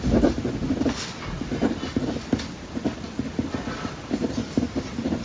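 Ballpoint pen writing on a sheet of paper: faint, irregular scratching strokes as words are written out.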